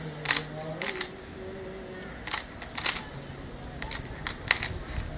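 A 3×3×3 Rubik's cube being turned by hand during a solve: its plastic layers give about a dozen irregular clicks, some in quick pairs.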